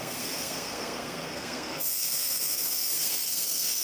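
A steady hiss with no distinct knocks or clicks, getting louder about two seconds in.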